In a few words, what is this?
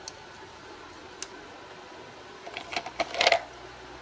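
metal handling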